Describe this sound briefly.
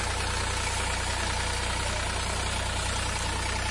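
Diesel tractor engine running steadily close by, a deep low rumble with a faint steady tone above it.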